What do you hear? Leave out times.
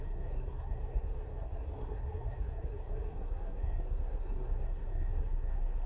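Tobu 6050-series electric train standing at a station with its on-board equipment running: a steady low hum and drone.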